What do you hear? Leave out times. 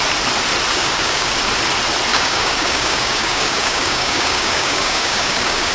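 Steady rushing of a flowing stream.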